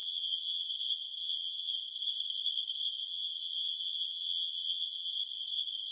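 Crickets chirping: a steady high trill with a shorter chirp repeating about three times a second.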